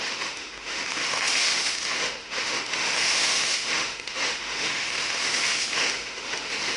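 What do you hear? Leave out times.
Dry, fine vermicelli being crushed and snapped by hand inside its plastic packet: crinkling of the plastic wrapper with the crackle of breaking strands, in irregular bursts.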